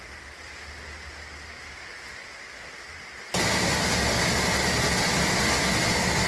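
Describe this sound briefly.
Propane forge burners running with a steady rushing hiss.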